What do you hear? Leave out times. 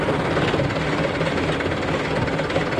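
Diesel engine of a loaded dump truck idling steadily close by, with a low, even rumble and clatter.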